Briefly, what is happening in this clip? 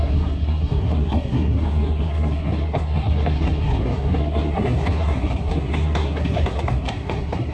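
Passenger train coaches rolling over the tracks, heard from an open coach door: steady rumble with wheels clacking over rail joints and points.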